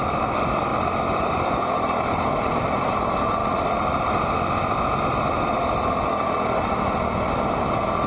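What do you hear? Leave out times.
Quarter midget race car's small single-cylinder Honda engine running hard, heard close up from on board. Its pitch stays nearly steady, rising and dipping slightly as it goes through the turns.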